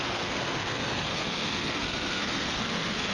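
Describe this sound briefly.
Steady rushing noise of airflow and propeller heard on the onboard camcorder of a radio-controlled model plane in flight, with a faint thin whine at times.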